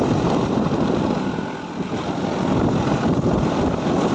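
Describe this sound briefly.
Motorcycle riding along at road speed.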